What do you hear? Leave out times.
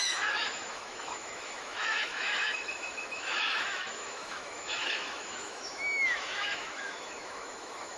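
Wild birds calling outdoors.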